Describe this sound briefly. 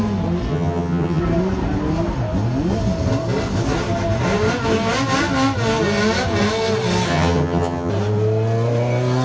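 Race car engine heard from inside the cabin through the onboard camera, running hard with its revs climbing in the first part.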